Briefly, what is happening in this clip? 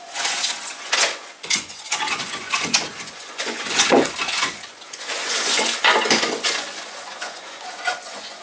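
Irregular metal clanks and knocks from a small iron stove being readied for lighting. Several ring briefly, and there is rustling handling noise between them.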